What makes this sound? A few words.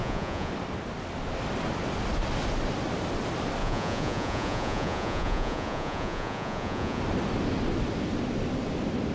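wind and surf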